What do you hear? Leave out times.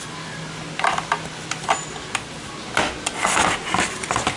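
Hard plastic parts of a toy play-dough extruder car clicking and knocking as it is handled and its knob turned.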